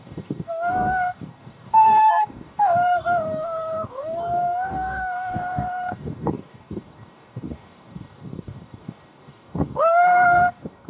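A high voice holding long, wordless notes one after another with short breaks, some sliding down in pitch, the longest held steady for about two seconds. After a pause filled with scattered knocks and rustles, another long note swells in near the end.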